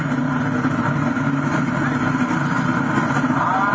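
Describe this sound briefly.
Pickup truck engine running steadily at a constant speed, loud and unchanging.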